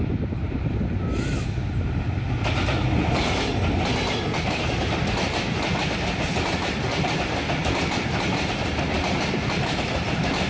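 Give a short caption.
Diesel-hauled express passenger train with INKA coaches running through a station at speed.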